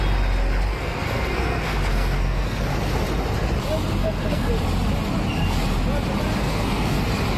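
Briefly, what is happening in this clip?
Loud, steady rumbling outdoor noise from a pipeline repair site, like a running engine or nearby traffic.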